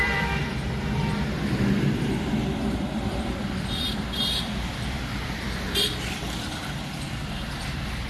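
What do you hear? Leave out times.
Highway traffic passing.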